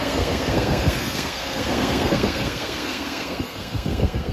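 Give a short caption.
Sydney Trains V-set double-deck intercity electric train running past close by, a steady rumble of wheels on rail.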